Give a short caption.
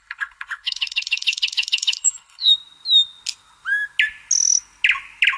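Songbird chirps, fast trills and short whistles over a completely silent background, with the same phrases coming round several times.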